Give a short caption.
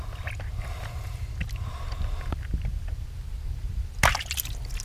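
Hand handling of the plastic cap and switch parts of a PVC septic diverter valve sitting in water: faint rubbing and sloshing.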